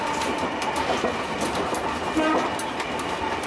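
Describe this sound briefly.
Street tram running along its track, heard from inside the car: a motor whine that rises slowly in pitch as it gathers speed, over steady wheel-and-rail rumble with occasional clicks and clanks from the track.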